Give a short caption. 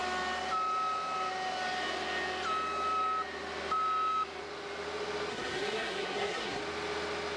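Bobcat skid-steer loader's engine running steadily as it works dirt.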